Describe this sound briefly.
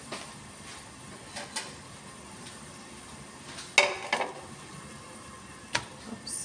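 Kitchen clatter over a lit gas burner.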